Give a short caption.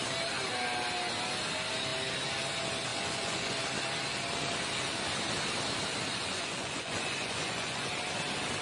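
Hand-held angle grinder with a cutting disc grinding a circular groove into a marble slab.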